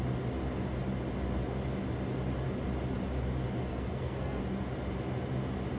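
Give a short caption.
Cabin sound of a Dash 8 turboprop airliner taxiing on the runway.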